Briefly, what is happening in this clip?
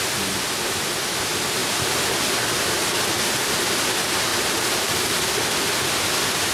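Waterfall: a steady, even rush of falling water that holds unchanged throughout.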